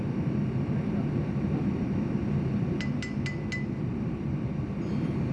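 Four quick, sharp metallic clinks with a short ring, steel hand tools striking the steel housing and bolts of a backhoe's core milling attachment, over a steady low rumble.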